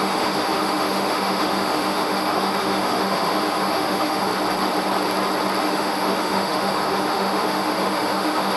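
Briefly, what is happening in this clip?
Monarch 18CY engine lathe running steadily, its geared headstock humming, while the carriage power-feeds a light five-thousandths cut along a stainless steel bar. A test cut for checking taper and headstock alignment.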